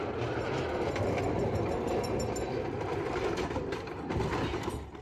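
Small narrow-gauge rail car's wheels rolling along the track: a steady rumble with sharp clicks here and there, easing off near the end.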